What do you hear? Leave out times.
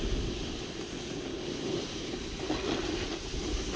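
Wind buffeting an action camera's microphone while sliding down a groomed ski slope, with a steady hiss of snow under the rider.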